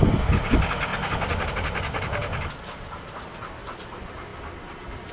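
A retriever panting fast and rhythmically right at the microphone, stopping abruptly a little over two and a half seconds in, with a few dull knocks at the start.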